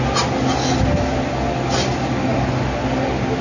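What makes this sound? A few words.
cookware clatter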